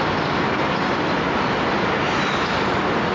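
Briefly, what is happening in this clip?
Steady drone of engines and traffic across a construction site.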